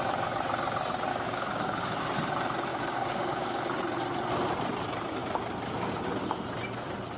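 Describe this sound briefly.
Steady tractor-engine running sound, an even, unbroken engine note that goes with a toy New Holland remote-control tractor driving through mud.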